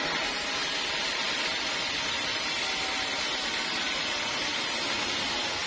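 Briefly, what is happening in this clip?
Vertical band sawmill running steadily while its blade rips lengthwise through a teak log to cut a board.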